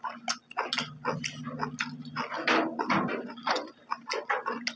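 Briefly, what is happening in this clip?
Close-up eating sounds from two people eating rice and meat by hand: an irregular string of short wet clicks from chewing, lip smacks and fingers working the food, over a faint steady low hum.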